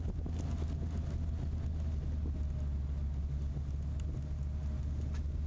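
Steady low rumble of a sports car's engine and tyres on a rough lane at a constant, gentle pace, heard from inside the moving car.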